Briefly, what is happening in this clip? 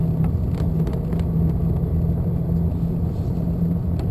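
Piston engine and propeller of a TL-Ultralight Sting light aircraft running at taxi power, heard from inside the cockpit.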